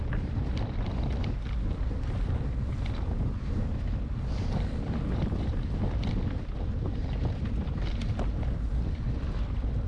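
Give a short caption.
Wind buffeting the microphone of a camera riding along on a mountain bike, with frequent clicks and knocks from the bike over rough ground.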